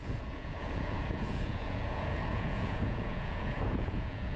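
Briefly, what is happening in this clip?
Wind rushing over the microphone and the mountain bike's tyres rolling on asphalt at speed: a steady, loud rush with a heavy low rumble.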